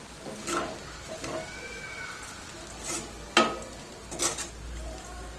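Wooden spatula stirring and tossing poha (flattened rice) in a stainless steel kadai, with a few irregular sharper scrapes against the metal.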